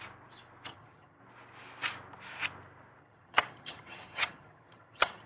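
Plastic spreader scraping epoxy along the joint between a wooden keel timber and a plywood hull: a run of short, uneven scrapes and scuffs, roughly one or two a second.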